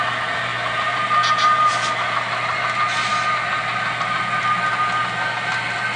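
Model diesel locomotive running past with a steady engine hum and faint high tones, the sound of a model diesel in motion on the layout.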